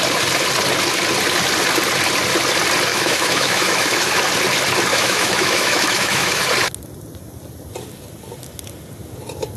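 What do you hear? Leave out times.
Water from a small spring-fed waterfall splashing steadily onto rocks.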